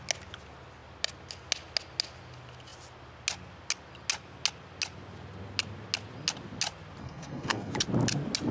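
Knife blade working a piece of shale, splitting off a thin layer: a run of sharp, irregular clicks, several a second at times and sparser in the middle, with a low rustle near the end.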